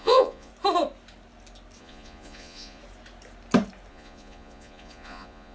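People eating noodles: faint chewing and small fork clicks, broken by two short vocal sounds about half a second and half a second in, and a brief sharp vocal sound about three and a half seconds in.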